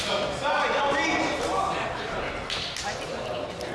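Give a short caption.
A basketball bouncing a few times on a hardwood gym floor, with voices calling out from players and the sidelines, echoing in the large gym.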